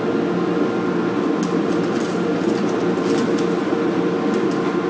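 Steady machinery drone with a constant low hum and a higher steady tone, heard from indoors behind glass. A few light clicks come from about one and a half seconds in and again near the end.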